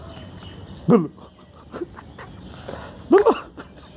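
A dog giving short barks: one about a second in, then two in quick succession near the end.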